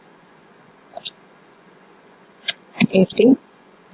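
A few separate computer keyboard keystrokes: a quick pair about a second in, then another shortly before a brief spoken word near the end.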